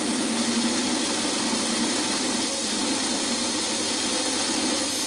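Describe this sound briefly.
Myford ML7 lathe running under a cut, its tool turning down a metal bar: a steady mechanical whir with cutting noise.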